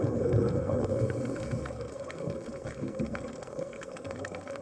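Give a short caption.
Scuba diver's breathing underwater.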